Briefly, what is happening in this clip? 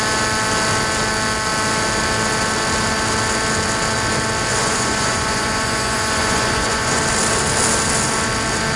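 The electric motor and propeller of the Tek-Sumo RC plane, running with a steady droning tone over a rushing hiss.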